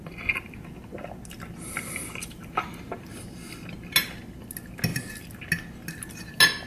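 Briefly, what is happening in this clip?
A person eating chicken with his hands: quiet chewing, with scattered short clicks and clinks of a plate and dishes, over a steady low room hum.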